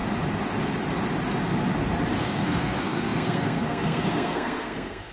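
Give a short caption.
Automatic car-wash water jets spraying the car, heard from inside the cabin as a steady hiss of water.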